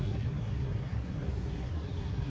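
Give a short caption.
Steady street traffic noise with a heavy low rumble of passing engines.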